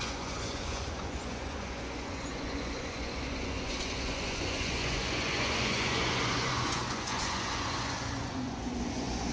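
Diesel intercity coach pulling out and driving past close by. Its engine rumble and tyre noise grow louder to a peak about five and a half to six and a half seconds in, then the engine note drops lower as it moves off.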